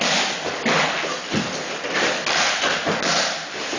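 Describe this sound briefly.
Kicks and punches thudding into a hand-held kick shield.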